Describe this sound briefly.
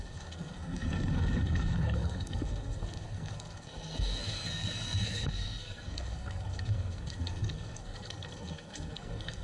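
Scuba diver breathing through a regulator, heard underwater.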